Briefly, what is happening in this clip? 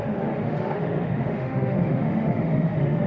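Boeing 787-8 cabin noise in the climb, heard at a window over the wing: the steady roar of the GEnx-1B turbofan and rushing air over a low drone.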